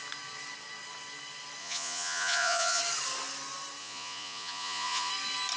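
Plastic squeeze bottle of wood glue sputtering and hissing as glue and air are forced out of its nozzle, with a short falling whistle, over a steady high hum and a few light clicks.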